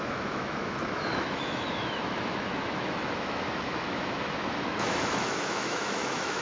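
Steady rush of a whitewater mountain river tumbling through a rocky gorge; the hiss turns brighter about four and a half seconds in.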